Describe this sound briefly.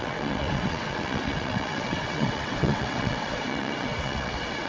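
Passenger coaches of a departing electric-hauled express rolling away over the rails, with repeated wheel knocks over rail joints, slowly fading.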